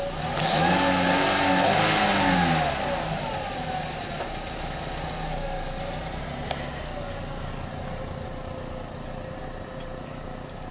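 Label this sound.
car engine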